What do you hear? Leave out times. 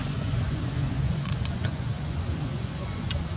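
Outdoor background noise: a steady low rumble under a constant high-pitched whine, with a few sharp clicks.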